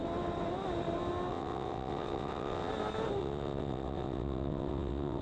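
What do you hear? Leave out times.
Onboard sound of a kartcross buggy's 600 cc motorcycle engine at high revs, its pitch dipping and climbing again several times with gear changes and lifts off the throttle.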